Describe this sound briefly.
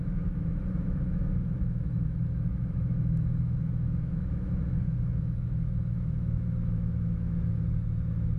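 Cessna 206 Stationair's piston engine and propeller running in a steady drone, heard inside the cabin on approach to landing.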